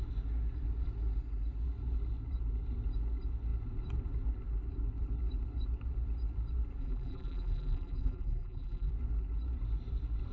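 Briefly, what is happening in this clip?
Steady low rumble of wind buffeting a camera microphone on an e-bike moving at speed, mixed with the noise of highway traffic passing alongside.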